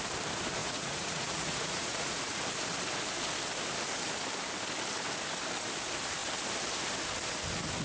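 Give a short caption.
Heavy thunderstorm rain pouring steadily, a dense even hiss driven by strong wind.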